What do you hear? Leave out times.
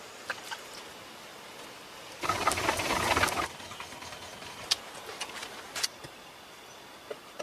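Hands working soil and wet clay: scattered scrapes, taps and rustles.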